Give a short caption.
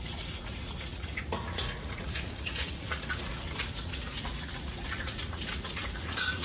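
Food frying and sizzling in a hot pan.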